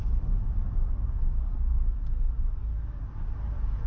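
Vehicle driving at low speed, heard from inside the cabin: a steady low rumble of engine and road noise.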